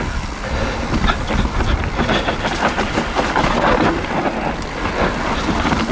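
Mountain bike rolling fast over a rough dirt trail: tyre rumble with irregular knocks and rattles from the bike as it hits rocks and roots.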